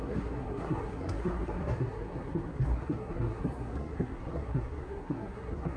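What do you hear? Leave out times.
Express train coaches running on the track: a steady rumble of wheels on rails with scattered rattles and clicks, heard from beside the coach.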